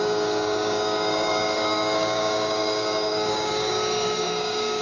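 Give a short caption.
CNC mill's brushless DC spindle motor running under load while the cutter machines 6061 aluminium, a steady whine of several held tones over a spray-like hiss.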